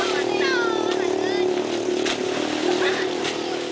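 A splash as a child jumps into an irrigation canal, with children's high shouts and calls, over a steady motor drone.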